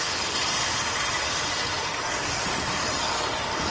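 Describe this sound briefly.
Steam train running on the line, a steady rumble and hiss that grows gradually louder as it approaches.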